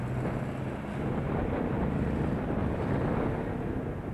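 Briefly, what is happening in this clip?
Wind buffeting the microphone of a camera moving down a city street, over street traffic noise.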